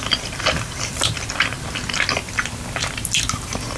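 Close-miked chewing of chewy Korean rice cakes (tteokbokki) in a sticky spicy cheese sauce: irregular mouth clicks and smacks, with a couple of sharper ones about a second in and a little past three seconds.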